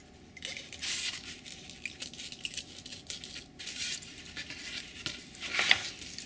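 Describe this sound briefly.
Foam wing halves being handled and pushed together on wooden skewer pins for a test fit: scattered light scrapes and rubs of foam on foam and on the bench top.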